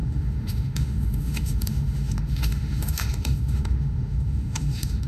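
Soft scattered clicks and plastic crinkles from handling a plastic-wrapped Casio G-Shock GulfMaster watch and pressing its buttons, over a low steady hum.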